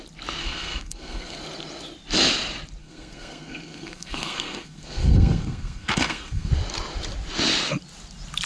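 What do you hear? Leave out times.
A wet gill net handled at the water's edge: mesh and cord rustling, water sloshing and dripping as a fish is worked free of the tangled net by hand. A few dull thumps break in.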